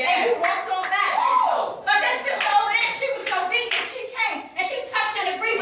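A woman's raised, impassioned voice in short, rising and falling phrases, with hand claps among them.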